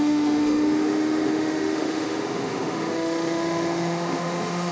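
Bedini window motor, a rotor of six neodymium magnets spinning inside a wound coil, running with a steady hum and a higher whine that creeps up in pitch as its supply voltage is turned up from 12 volts toward 17.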